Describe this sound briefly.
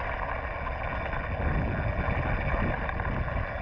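Downhill mountain bike rolling fast over a dirt trail: tyres and frame rattling and knocking over bumps, under a steady rush of wind on the chest-mounted camera.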